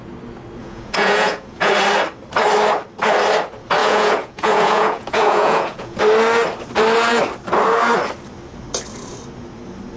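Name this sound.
blender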